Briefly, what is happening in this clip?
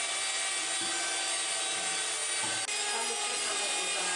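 Handheld electric mixer running steadily, its beaters whipping eggs in a stainless steel bowl.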